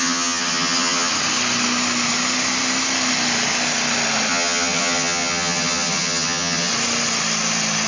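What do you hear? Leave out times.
Old McCormick tractor's engine running at full throttle under load during a pull, a loud steady drone that holds nearly level in pitch with slight wavers.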